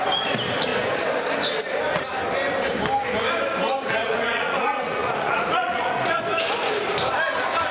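Live gym sound of a basketball game: a ball dribbling on a hardwood court and short sneaker squeaks over steady spectator chatter, echoing in a large gym.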